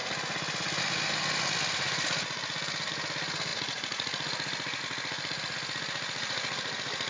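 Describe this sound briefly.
Walk-behind tractor's small single-cylinder engine running steadily as the machine drives along.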